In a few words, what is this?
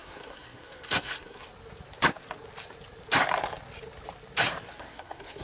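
shovel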